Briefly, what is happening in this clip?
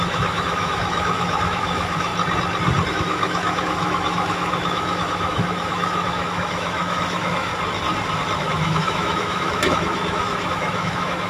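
Dump truck's diesel engine running steadily while the hydraulic hoist raises the loaded bed to tip sand, with a steady high tone over the engine.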